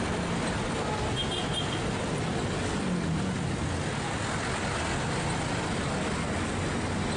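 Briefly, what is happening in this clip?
Steady road-traffic noise from a car driving in dense city traffic: engine hum and tyre rumble, with passing vehicles around.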